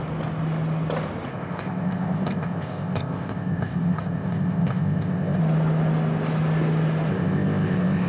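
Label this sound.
traffic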